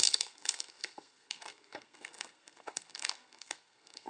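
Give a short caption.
Clear plastic wrap on a cardboard box crinkling and crackling as fingers peel it back.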